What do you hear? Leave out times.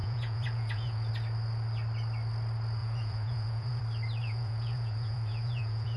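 Seven-week-old chicks peeping, with many short high chirps scattered throughout. Under them run a steady low hum, the loudest sound, and a constant high whine.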